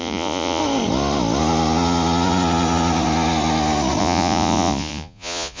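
Air drill driving a step reamer through a bolt hole in a landing-gear leg, its motor whining with air hiss. The pitch sags about a second in as the reamer bites, then holds steady until the drill stops about five seconds in, followed by a few short clicks.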